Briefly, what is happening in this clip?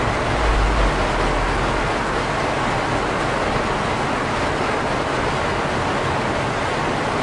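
Steady rain falling, an even hiss without separate drops standing out.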